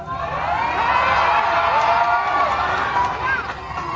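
Rally crowd cheering and shouting, many voices overlapping at once, swelling about a second in and dying down near the end.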